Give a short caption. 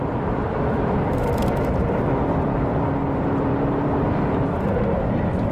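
Nissan March NISMO S's 1.5-litre four-cylinder engine pulling hard through the gears, heard inside the cabin over loud tyre and wind noise.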